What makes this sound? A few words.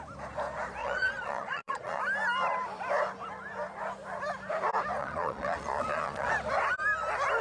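dogs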